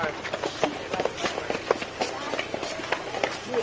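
People talking and calling out close by, over quick footsteps and shuffling as they move alongside a car.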